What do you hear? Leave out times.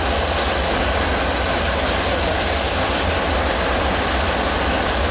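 GE ES44AH diesel-electric locomotives' engines running, a loud steady drone with a faint steady whine above it.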